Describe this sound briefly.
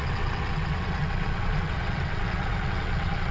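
Heavy diesel engines of a Cat 966D wheel loader and its front-mounted SnoGo MP3D snowblower running steadily under load as the blower cuts through deep snow, heard from inside the loader's cab as a constant low drone.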